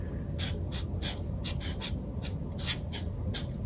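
Black marker writing on paper: a run of short, faint strokes as letters are drawn one after another.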